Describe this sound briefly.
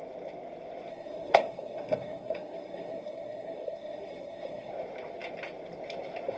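Underwater sound of an underwater hockey game picked up by a submerged camera in a swimming pool: a steady muffled water noise with scattered sharp clicks and knocks.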